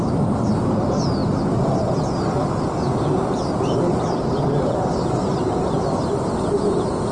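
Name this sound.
bird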